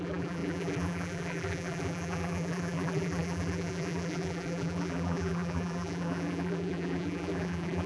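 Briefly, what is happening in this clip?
CC201 diesel-electric locomotive's engine running with a steady low drone as it pulls a passenger train slowly out of the station, with the rolling noise of the carriages passing.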